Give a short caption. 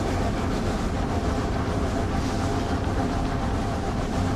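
Steam train running along the track, wheels on the rails making a steady running noise with no clear beat.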